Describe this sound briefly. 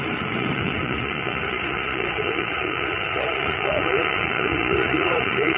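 Xiegu G90 HF transceiver's speaker giving out a weak single-sideband voice from a distant amateur station, barely above a steady hiss of band static.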